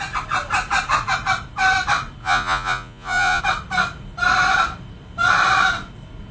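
Male green junglefowl calling: a quick run of about nine short clucks, then five longer calls of about half a second each.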